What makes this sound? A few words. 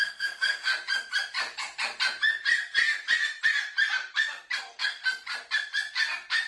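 dog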